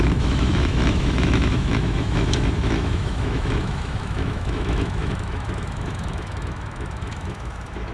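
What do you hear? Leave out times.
Riding noise of a Specialized Roubaix SL2 road bike heard from a handlebar camera: a steady low rumble of wind and tyres rolling over rough asphalt that quietens as the bike slows to a stop.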